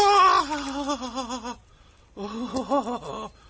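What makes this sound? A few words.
water splash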